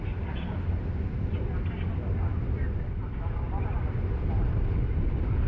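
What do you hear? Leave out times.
Train running on the rails.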